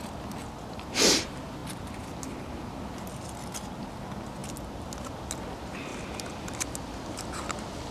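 Aluminium foil being folded and crinkled between fingers: faint scattered crackles and ticks, with one short, louder rush of noise about a second in.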